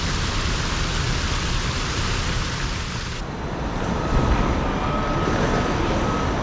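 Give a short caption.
Artificial rock waterfall splashing steadily into a shallow pool.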